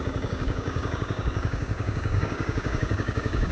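Honda CBR motorcycle's single-cylinder engine running steadily on the move, a rapid even train of exhaust pulses.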